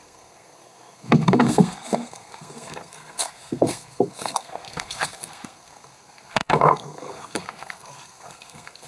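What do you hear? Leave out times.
Knocks and thumps against a small boat, with water sloshing, as gill nets are worked.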